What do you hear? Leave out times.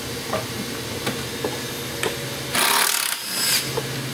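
Small clicks and scraping of hand tools working the oil-pump screws on a snowmobile's oil tank, over a steady low hum.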